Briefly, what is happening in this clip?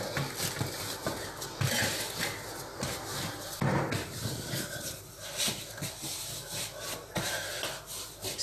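Hands kneading naan dough on a floured stone counter: irregular soft pats, presses and rubbing.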